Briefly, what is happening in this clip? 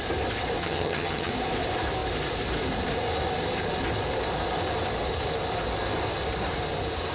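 Hunslet narrow-gauge steam locomotive running with a train, heard from the coach just behind it: a steady, loud hiss of steam and exhaust mixed with the running noise of the train, with no distinct exhaust beats.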